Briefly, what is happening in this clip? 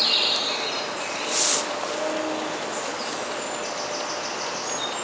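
Woodland birdsong: several small birds chirping and singing in short high phrases scattered throughout, over a steady faint hiss, with a softer, lower call now and then.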